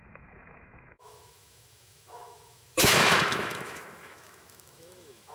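A single .444 Marlin rifle shot, heard from beside the pumpkin target about 35 yards from the rifle, as the bullet strikes the pumpkin: one sharp crack about two and a half seconds in, dying away over about a second.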